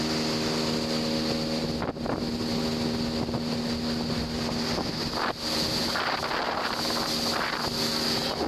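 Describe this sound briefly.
Motorboat engine running steadily at cruising speed, with water rushing along the hull and wind on the microphone swelling now and then.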